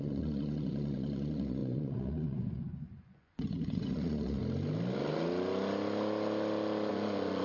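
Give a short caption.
Mercury Sable wagon's engine revving hard during a front-wheel-drive burnout.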